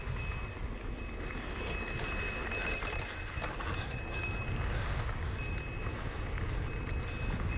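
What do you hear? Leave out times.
Loud, continuous rattling rumble of a fast run down a rough downhill course, with wind buffeting the microphone and a steady thin high whine throughout.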